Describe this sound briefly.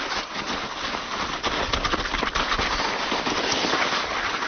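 Mountain bike rolling over a rough, snowy trail: a steady rush of tyre and riding noise with many quick knocks and rattles from the bike.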